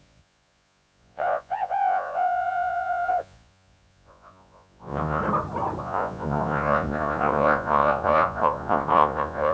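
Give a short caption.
Chickens clucking busily.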